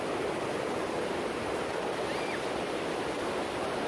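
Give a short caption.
Surf washing onto a beach, heard as a steady, even rush of noise with no break.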